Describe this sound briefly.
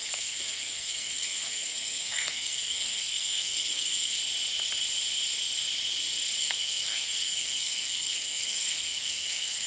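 A dense, steady chorus of forest insects shrilling high.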